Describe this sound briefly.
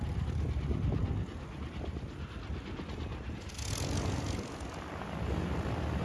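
Kaman HH-43 Huskie helicopter in flight, its intermeshing twin rotors making a steady low rotor beat.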